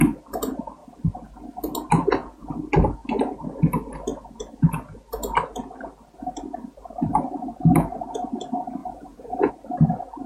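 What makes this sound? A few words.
mouse clicks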